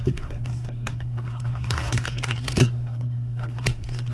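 A hockey-card pack's wrapper crinkling and tearing as it is opened by hand: a run of irregular crackles and small snaps, with a slightly louder snap about three seconds in and another near the end.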